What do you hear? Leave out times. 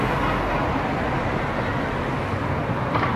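City road traffic.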